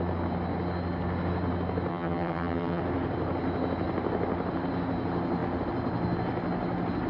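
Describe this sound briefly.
Firefighting helicopter hovering low over a river, its rotor and engine running loud and steady while it dips a water bucket on a long line to fill it.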